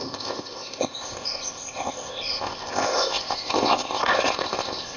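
Birds chirping and trilling, with a few sharp knocks of stone on stone as rocks are handled; the loudest knock comes a little after four seconds in.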